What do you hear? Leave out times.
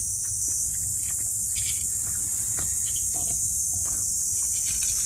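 Cat eating dry kibble from a dish: many small, irregular crunches and clicks, over a steady hiss.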